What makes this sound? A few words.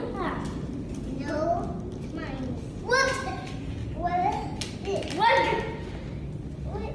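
child voice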